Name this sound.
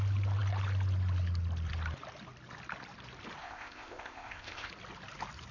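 lapping water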